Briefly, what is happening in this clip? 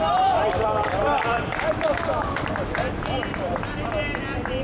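Young footballers and sideline spectators shouting across a pitch.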